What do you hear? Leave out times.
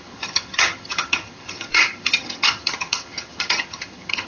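3D-printed plastic Geneva-mechanism day-of-week dial and gear being turned and handled by hand, giving a run of small, irregular plastic clicks and ticks in clusters with brief lulls.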